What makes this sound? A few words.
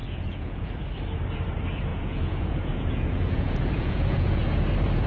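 ship engine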